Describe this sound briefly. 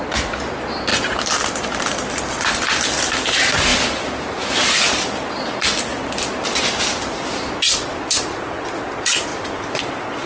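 Machete striking and shaving a long split strip of wood: sharp cracking strokes in irregular runs.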